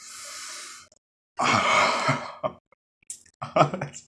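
A man's hissing breath through the teeth for about a second, then a louder breathy sigh, the reaction of a mouth burning from extremely hot chicken wings; a few short mouth clicks follow near the end.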